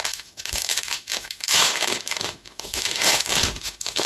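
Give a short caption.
Foil wrapper of a Pokémon trading card game booster pack being torn open and crinkled by hand.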